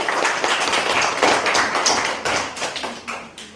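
A small room of children and adults applauding, many quick hand claps that thin out and die away in the last second.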